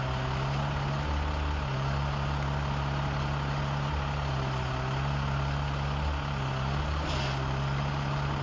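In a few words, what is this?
excavator engine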